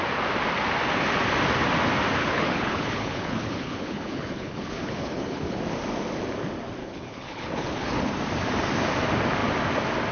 南田村, Daren Township - Sound of the waves
Sound of the waves, Circular stone coast
Zoom H2n MS +XY
Daren Township, 台26線, 5 September 2014